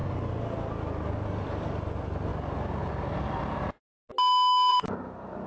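Motorcycle engine running with road noise while riding, then about four seconds in the sound cuts out and a loud, steady colour-bar test-tone beep sounds for under a second before the riding noise returns.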